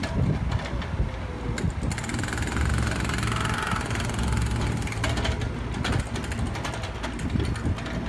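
Mini excavator's diesel engine running steadily while its hydraulic breaker hammers at the road surface in spells of rapid knocking.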